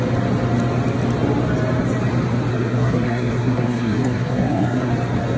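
Steady low hum of restaurant room noise, with no distinct events.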